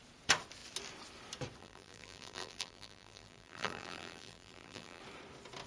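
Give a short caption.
Small, irregular clicks and taps of gloved hands working screws into a graphics card's mounting bracket at the back of a PC case.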